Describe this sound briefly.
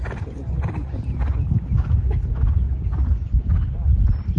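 A horse cantering on sand arena footing, its hoofbeats sounding as a run of soft, dull knocks over a low steady rumble.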